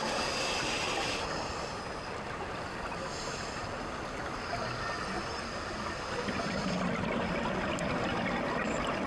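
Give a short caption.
Scuba regulator breathing heard underwater.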